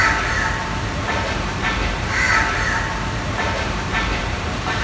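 Crows cawing several times, a second or two apart, over a steady low rumble of city background noise.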